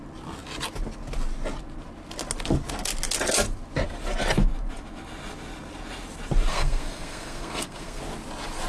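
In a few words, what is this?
plastic wrap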